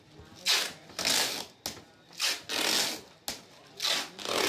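Adhesive tape pulled off its roll in rasping strokes, binding a plastic-wrapped shroud: three pairs, each a short pull followed by a longer one, about every second and a half.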